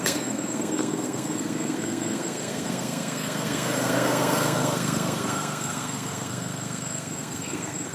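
Motor scooter engines running as they pass along a road, growing louder around the middle and then fading, with a thin steady high tone above.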